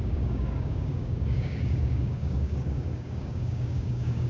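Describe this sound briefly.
Steady low rumble of a car ferry under way, heard from its open deck.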